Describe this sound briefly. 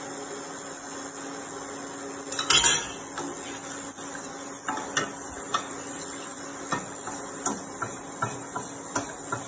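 Kitchen utensils on a stainless steel pot while vegetable broth is ladled into a risotto.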